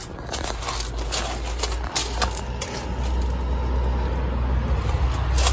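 Handling noise from the hand-held camera: scattered short scrapes and clicks, thickest near the end, over a steady low rumble.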